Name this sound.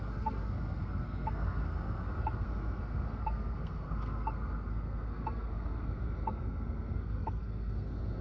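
bus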